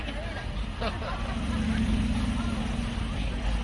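Maserati's engine running as the car moves off, a steady low note coming in about one and a half seconds in, with voices of people around it.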